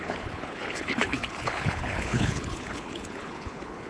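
Shallow river running over stones, with a cluster of splashes and knocks about one to two and a half seconds in as a hooked trout is brought into a landing net.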